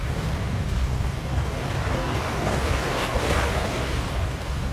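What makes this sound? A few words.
waves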